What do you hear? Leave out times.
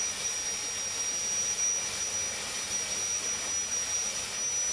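High-speed air-turbine dental handpiece running with a steady high whine over air hiss, its bur shaping the occlusal surface of a composite build-up on an upper molar. The pitch dips slightly a few times.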